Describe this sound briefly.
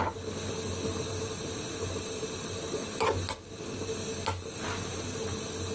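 Nabe pot of broth with grated daikon, oysters and seri boiling.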